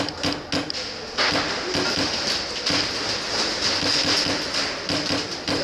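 Scattered airsoft gunfire around an indoor field: irregular sharp clicks and snaps, some coming in quick pairs or threes, over a faint steady high hiss.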